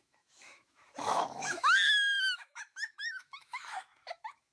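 A dog growls briefly about a second in, then gives a loud, high whine that slowly falls in pitch, followed by a quick run of short high yips and whimpers.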